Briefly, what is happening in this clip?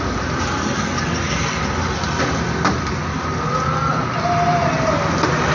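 Steady outdoor street noise with traffic running, and a few sharp clicks scattered through it.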